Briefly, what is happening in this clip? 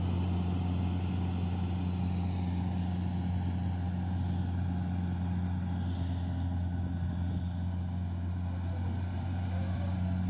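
Kubota DC-70 Plus rice combine harvester running steadily under load while cutting ripe rice: a constant engine drone with the cutting and threshing machinery.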